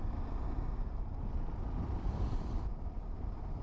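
A new motorcycle ridden slowly in town: a steady low engine and road rumble, its engine kept at low revs for the first-1000-km break-in. A brief hiss rises and fades about two seconds in.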